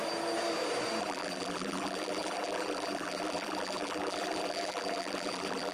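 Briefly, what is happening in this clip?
Modern vacuum cleaner switched on.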